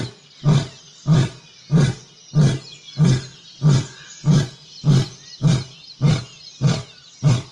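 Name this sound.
lion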